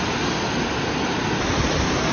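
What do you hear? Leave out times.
Dingmans Falls, a tall waterfall cascading down rock ledges into a pool, makes a steady, continuous rush of falling water.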